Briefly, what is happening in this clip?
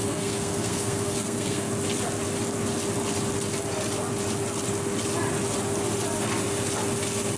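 Dosa sizzling on a hot flat steel griddle while metal utensils scrape and tap against the plate.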